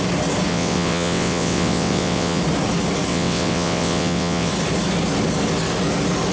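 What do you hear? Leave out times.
A 383 cubic-inch small-block Chevrolet V8 stroker on an engine dyno, running steadily at one speed with no revving.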